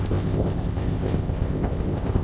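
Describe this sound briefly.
Wind buffeting an action camera's microphone on a gravel bike at speed, a steady loud rush with a heavy low rumble, with tyres rattling over rough gravel.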